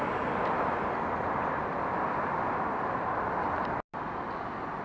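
Steady road traffic noise from cars driving past on a busy multi-lane bridge. The sound cuts out for a split second about four seconds in.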